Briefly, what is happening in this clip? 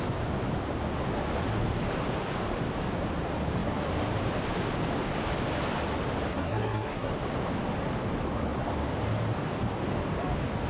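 Whitewater rapids rushing steadily around a sweep boat, heard from on board.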